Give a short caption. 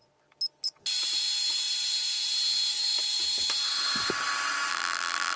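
A few light clicks.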